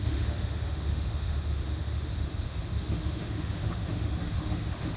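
Wind rumbling steadily on the camera microphone over open water, with a light splash about four seconds in as a released largemouth bass drops back into the river.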